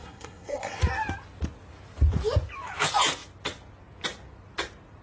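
A toddler's short, wavering vocal sounds, mixed with a few soft thumps, followed by a string of sharp clicks in the second half.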